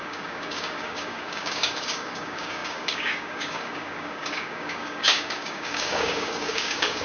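Scissors cutting through a plastic poly mailer: a string of short, irregular snips with the plastic crinkling. The sharpest snip comes about five seconds in, and a stretch of crinkling follows near the end.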